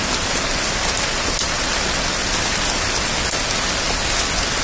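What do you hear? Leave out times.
Light rain falling on rock and scrub, faint and steady.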